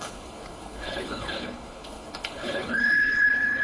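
CNC mill's stepper-driven Y axis jogging in continuous mode: a brief high whine about a second in, then a whine that rises in pitch and holds steady and loud from about three seconds in. A couple of faint clicks in between.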